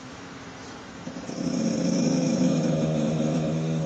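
Dog giving a low, steady growl that starts just over a second in, holds for nearly three seconds and stops sharply: an alarm growl at an intruder outside.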